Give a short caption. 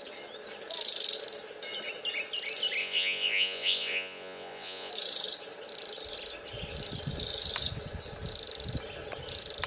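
Eurasian wren singing.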